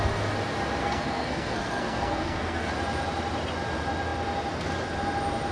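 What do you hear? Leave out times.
Steady turbine whine and rushing noise from a parked Boeing 787-8 airliner at the gate.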